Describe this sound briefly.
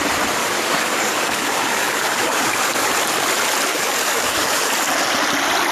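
Waterfall water running and splashing down a rock face.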